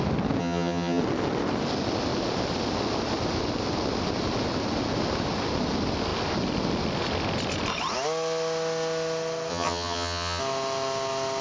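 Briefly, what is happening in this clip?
Wind rushing hard over the microphone of a camera riding on a Multiplex Easy Glider RC glider in flight.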